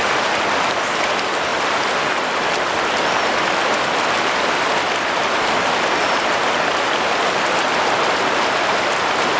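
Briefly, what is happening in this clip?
Steady rush of running water, an even noise with no rhythm.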